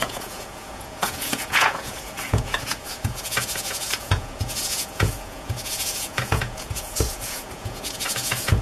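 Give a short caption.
Ink blending tool rubbed and dabbed over the edges of old book paper, in irregular scrubbing strokes with occasional sharper knocks.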